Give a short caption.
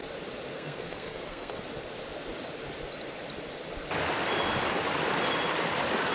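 Steady rush of a shallow river flowing over stones.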